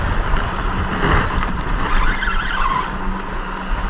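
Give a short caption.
Outboard motor idling steadily under low wind rumble on the microphone.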